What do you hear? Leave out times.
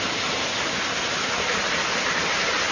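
Mountain stream water running over rocks and splashing down small cascades, a steady rushing that shifts in level a few times.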